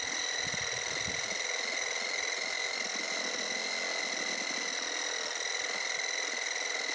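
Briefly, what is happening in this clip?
Abeden HY-7020 cordless reciprocating saw, running on a Makita-type battery, sawing through a thick log. Its motor gives a steady high whine over the rasp of the blade in the wood.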